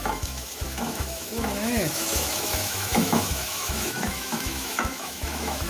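Broad beans and chopped vegetables sizzling as they fry in a pot on high heat, stirred with a spatula that scrapes and knocks against the pot again and again.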